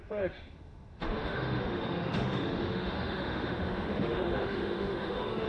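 Winch motor starting about a second in and running steadily under load as it drags a long-parked pickup truck toward a trailer.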